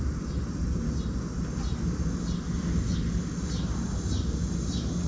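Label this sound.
chirping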